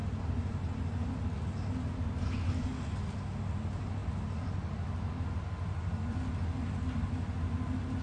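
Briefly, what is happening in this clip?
Steady low rumble of a city bus's engine and running gear heard from inside the passenger cabin, with a faint steady whine and a couple of faint clicks.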